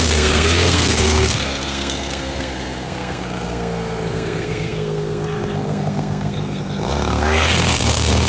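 Husqvarna 542RBS backpack brush cutter's two-stroke engine running at full throttle while cutting thick grass. About one and a half seconds in, the throttle is let off and the engine runs slower and quieter, its pitch slowly falling. About seven seconds in it is revved sharply back up to full speed.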